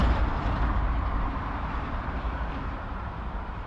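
Semi-truck pulling a dry van trailer passing by, its engine rumble and tyre noise loudest at first and fading over the next few seconds as it moves away.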